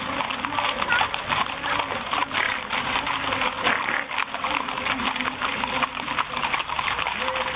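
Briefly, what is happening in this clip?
Horses' hooves clopping on a hard street, many rapid overlapping hoofbeats, with people's voices talking underneath.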